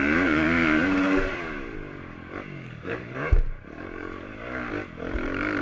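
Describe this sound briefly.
Onboard sound of a motocross bike's engine revving hard through the gears, its pitch climbing and dropping with each shift and falling off several times as the throttle is closed. A few sharp thumps break in.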